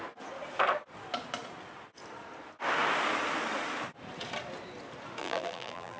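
Wooden boards and plywood panels being handled and set down: knocks, with a sharp knock about a second in and a loud rough rushing noise for about a second around three seconds in. The sound cuts out abruptly several times.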